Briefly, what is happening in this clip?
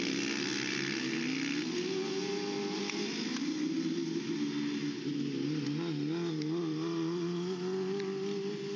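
Engines of several racing ride-on lawn mowers running together, their pitches repeatedly rising and falling as the mowers speed up and slow down around the track.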